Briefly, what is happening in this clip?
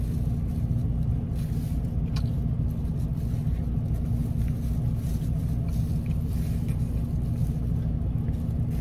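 Car engine idling, heard inside the closed cabin as a steady low rumble with a faint steady hum on top. A few faint clicks come through it.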